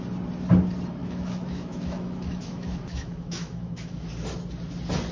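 Metal offset spatula spreading and scraping a thin crumb coat of cream over a sponge cake on a metal turntable. A sharp knock comes about a second in and a softer one near the end, over a steady low hum.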